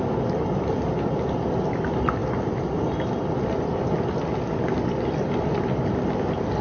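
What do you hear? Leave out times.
Light clicks and taps of chopsticks against a steel mixing bowl.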